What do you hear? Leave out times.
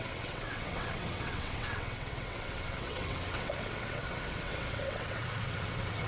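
Steady outdoor ambience: a low hum that swells and fades, a constant thin high-pitched whine, and a few faint clicks.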